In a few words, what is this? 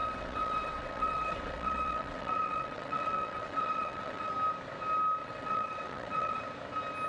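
reversing alarm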